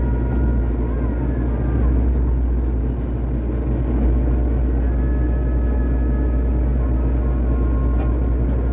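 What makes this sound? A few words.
excavator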